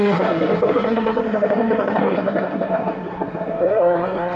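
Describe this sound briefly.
2014 Citroën C-Elysée WTCC race car's 1.6-litre turbocharged inline-four running hard on track.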